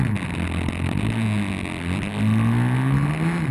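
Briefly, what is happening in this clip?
A 150 cc pit bike's single-cylinder four-stroke engine heard from an onboard camera while racing.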